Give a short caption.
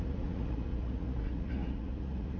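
1996 Chevy Tahoe's V8 idling steadily just after a start, heard from inside the cab.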